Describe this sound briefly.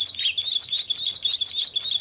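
Ciblek (prinia) songbirds calling in a loud, rapid run of high, sharp chirps that goes on without a break.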